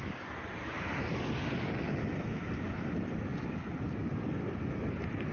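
Wind buffeting the microphone of a camera on a moving bicycle, with road traffic behind it; a passing vehicle swells and fades about one and a half seconds in.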